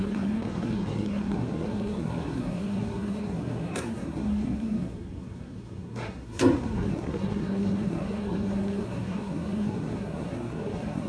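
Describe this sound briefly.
Metal lathe running steadily with a steady hum while its knurling tool is pressed into the turning metal workpiece, rolling a diamond knurl. A few sharp clicks.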